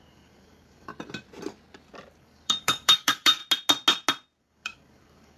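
A quick even run of about nine sharp metallic taps, about five a second, each ringing on the same note, as the crankshaft of a Bajaj CT100 engine is seated into its main bearing in the aluminium crankcase half. Softer handling knocks come before the taps, and one more click follows.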